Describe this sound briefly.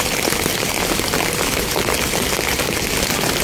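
Steady rain falling, with many individual drops ticking sharply against the constant hiss.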